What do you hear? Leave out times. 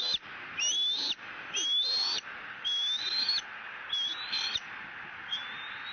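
Bald eagle calling.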